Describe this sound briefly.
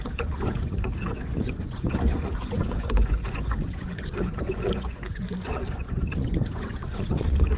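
Wind buffeting the microphone in uneven gusts, with waves slapping and splashing against the hull of a small outrigger canoe at sea.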